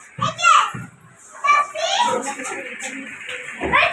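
Speech only: a short high-pitched voice call about half a second in, then overlapping voices chattering in a small room.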